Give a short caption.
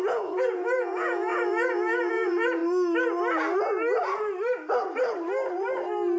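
Several dogs howling together.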